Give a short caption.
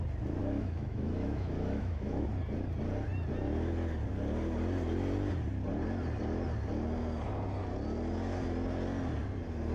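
Can-Am ATV engine running hard, revving up and falling back over and over as it is ridden through a twisting dirt trail, over a heavy constant low rumble.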